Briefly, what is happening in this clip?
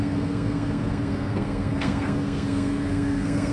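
Diesel engine of a hydraulic log loader running at raised revs under hydraulic load as the boom and grapple swing a log, with occasional clunks.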